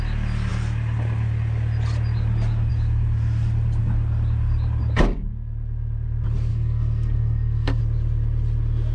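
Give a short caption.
1991 VW Caddy Mk1's 1.6 turbodiesel engine idling steadily.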